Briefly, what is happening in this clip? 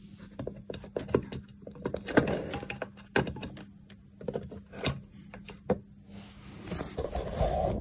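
Handling noise from the plastic case of a plug-in watt meter being held, turned and shifted on a wooden table: irregular clusters of clicks, knocks and rubbing, with quiet gaps between. A faint steady hum runs underneath.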